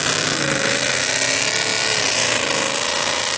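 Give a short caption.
Dodge mega mud truck's engine revving hard as its big tires churn through a deep mud hole, with mud and water splashing.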